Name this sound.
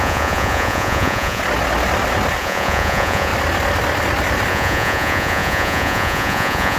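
truck engine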